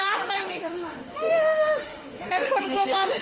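Several people chatting at once, overlapping voices with no clear words.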